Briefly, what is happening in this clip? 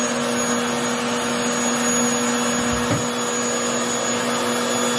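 Revair reverse-air hair dryer running: a steady, very loud rush of suction air with a constant motor hum and a high whine, its wand drawing the hair in to dry it.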